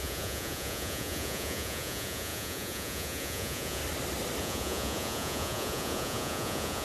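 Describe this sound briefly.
Steady rushing of a rocky stream tumbling over small rapids and cascades: an even, unbroken water noise.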